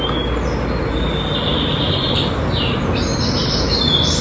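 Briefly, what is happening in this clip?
Birds chirping in bursts of quick, high notes that come and go, over a low hum that swells and fades a few times.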